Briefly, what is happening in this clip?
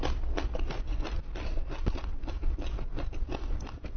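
Close-miked crunching of sesame seeds being chewed, a dense, continuous run of small crackles and clicks over a steady low rumble, with a metal spoon scraping and scooping through the seeds in a glass dish.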